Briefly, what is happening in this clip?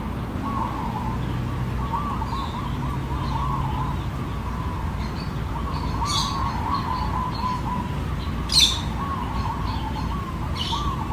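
Birds chirping: a warbling call repeated over and over, with a few short, high chirps.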